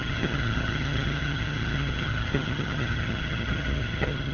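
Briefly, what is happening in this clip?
ATV engine running steadily as the quad rides over a rough dirt trail, with a few knocks and rattles from the machine jolting over bumps.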